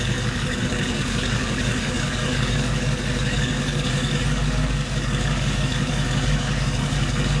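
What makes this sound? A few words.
car engine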